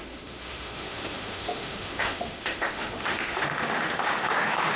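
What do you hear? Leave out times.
Audience applauding.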